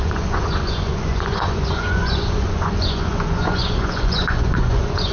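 Outdoor ambience: short high chirps repeating about twice a second, over a steady low rumble, with a few faint clicks.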